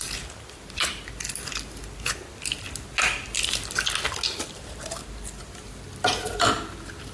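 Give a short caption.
A plastic jar of clear slime with beads being opened and handled.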